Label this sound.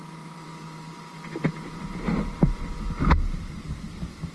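hum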